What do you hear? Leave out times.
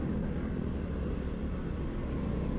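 Motorbike engine running as it is ridden at low speed through traffic, its pitch rising and falling with the throttle over a heavy low rumble.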